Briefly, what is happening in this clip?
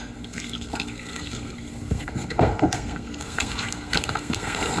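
Puttu flour being mixed by hand with lukewarm water in a glass bowl: soft wet squishing and rubbing, broken by a few sharp knocks on the bowl.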